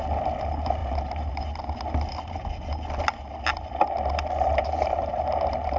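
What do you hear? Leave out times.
Steady drone with a low rumble and scattered knocks and clicks: travel noise picked up while moving along a bumpy dirt trail.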